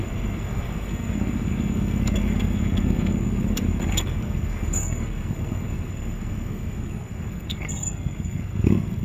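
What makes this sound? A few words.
motorcycle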